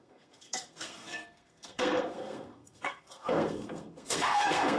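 Metal bracket pieces clanking and scraping as they are handled and fitted into a furnace filter slot: several separate clanks, a sharp one about two seconds in, then a loud scrape near the end.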